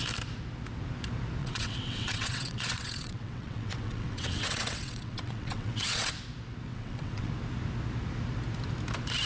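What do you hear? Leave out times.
Cordless driver spinning bolts down onto a Caterpillar D10R final drive planetary carrier in about six short bursts, snugging them lightly before torquing. A steady low shop hum runs underneath.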